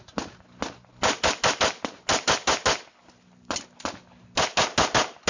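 Handgun fired rapidly in quick pairs about a fifth of a second apart, in two fast strings with short pauses between them.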